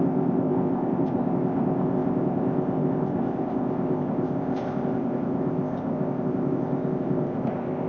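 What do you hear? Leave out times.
Steady cabin noise inside a Boeing 737-800 in flight: airflow and the CFM56 engines, heard from a window seat over the wing, with a faint steady hum running through it.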